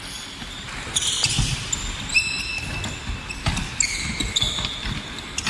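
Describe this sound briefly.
Handballs bouncing on a wooden sports-hall floor, with scattered knocks and short high squeaks of sneakers as players dribble and shuffle in a defensive drill.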